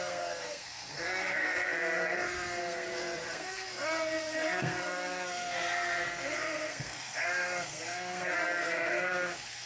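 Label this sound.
sheep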